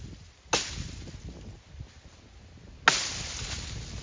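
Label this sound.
hatchet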